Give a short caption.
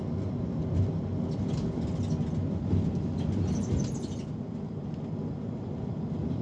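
Van Hool NewA360 city bus heard from inside the cabin while driving: steady engine and road rumble with rattles.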